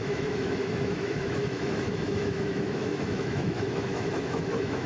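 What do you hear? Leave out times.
Long freight train of dark wagons running steadily on the rails: a continuous rumble of wheels on track with a steady hum.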